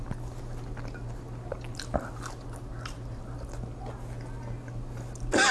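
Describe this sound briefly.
A person chewing sweet potato fries.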